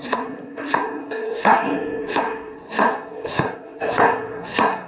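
Cleaver slicing fresh ginger into strips on a wooden chopping board: steady, evenly spaced chops, about nine of them, a little under two a second.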